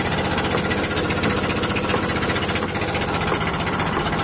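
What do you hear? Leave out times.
Engine of a motorized outrigger boat (bangka) running steadily at cruising speed while under way, loud and unchanging.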